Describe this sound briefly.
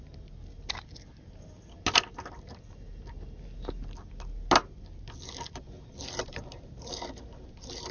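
Homemade ratchet wrench made from a bicycle freewheel: irregular metal clicks and clinks, some in quick runs, from the freewheel's pawls and the tool being worked on a motorcycle axle nut.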